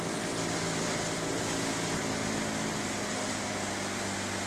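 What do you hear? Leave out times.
Boat engine running steadily under a wash of water and wind noise.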